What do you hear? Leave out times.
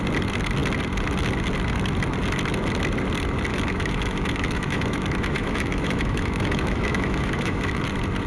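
Bajaj Pulsar NS200 motorcycle engine running steadily at cruising speed, mixed with loud, even wind and wet-road rush.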